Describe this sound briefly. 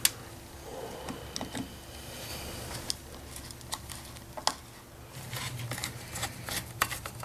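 Screwdriver and small metal parts clicking, tapping and scraping as screws on the ignition parts of a Remington SL-11 chainsaw are worked, with scattered sharp clicks throughout.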